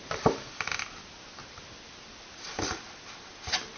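Tarot cards being handled: a few soft slides and taps as cards are moved from the front of the deck to the back, with a slightly sharper tap about half a second in.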